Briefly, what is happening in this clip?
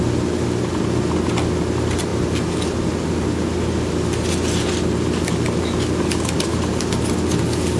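Paper rustling and scraping as a folded pop-up card is handled and slid into a paper envelope, in two stretches with a couple of sharp clicks, over a steady low hum.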